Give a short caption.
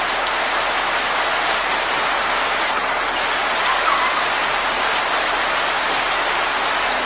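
Steady rain falling, an even hiss that keeps up without a break.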